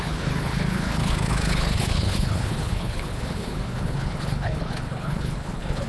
Walking through the street, Traffic Sound, Shopping Street